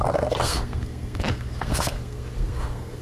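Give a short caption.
A dog chewing and biting a plastic frisbee, a few sharp clicks and crunches against a quiet room.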